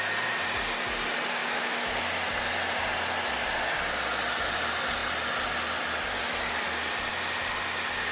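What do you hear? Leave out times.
Viking Spa Legend 2 hot tub running with its jets on: a steady rush of churning water and air over the hum of its 5 hp pump motor.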